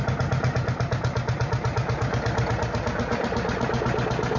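Lanz Bulldog tractor's horizontal single-cylinder two-stroke hot-bulb engine running under way, giving a steady, rapid thumping.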